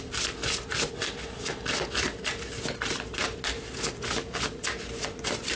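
A deck of tarot cards being shuffled by hand overhand, a quick uneven run of soft card-on-card slaps and flicks, several a second.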